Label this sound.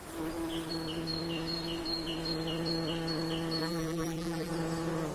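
bees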